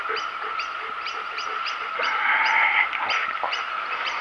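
A bird calling: short, high, falling chirps repeated about four times a second, over a steady faint background tone.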